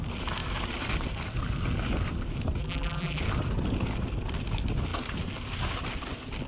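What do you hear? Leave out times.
Wind buffeting the microphone over the steady rumble of mountain bike tyres on a dirt trail, with frequent small clicks and rattles from the bike over rough ground.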